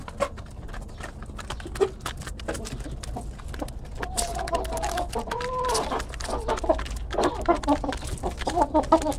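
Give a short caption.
A flock of hens clucking softly while pecking at grain, their beaks tapping the ground in many quick little clicks.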